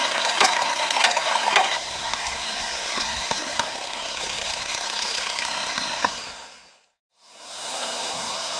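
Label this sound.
stream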